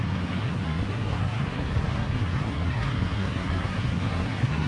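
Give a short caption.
Freight train of open coal wagons rolling past at speed. A steady low rumble of wheels on rail.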